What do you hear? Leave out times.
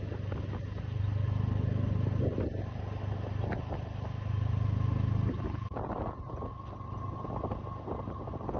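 Kubota Sidekick utility vehicle driving over rough pasture: a steady low engine drone that swells and eases, with frequent rattles and knocks from the bumps.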